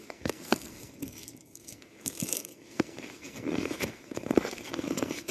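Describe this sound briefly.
Clear plastic cover sheet over a beehive's frames crinkling and rustling in irregular crackles as it is handled and peeled back off the top bars.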